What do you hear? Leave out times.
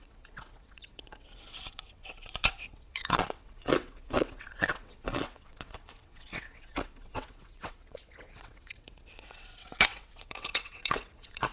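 Hollow, glass-shaped clear ice being bitten and chewed close to the microphone: a run of sharp, irregular cracks and crunches as pieces snap off the thin ice shell and are crushed between the teeth.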